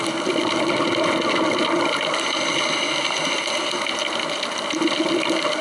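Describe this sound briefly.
Underwater sound.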